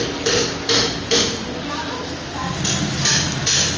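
Repeated sharp knocks: four about half a second apart, then after a pause three more near the end.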